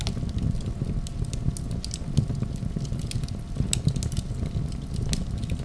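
Wood fire crackling in a fireplace: irregular sharp pops and snaps over a low, steady rumble of flames.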